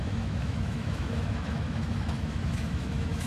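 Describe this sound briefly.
Freight cars rolling past close by.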